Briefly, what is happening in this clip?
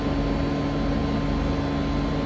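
2002 Mazak SQT-250 MSY CNC lathe running at low speed during a test run. It gives a steady hum with several constant whining tones and no change in pitch.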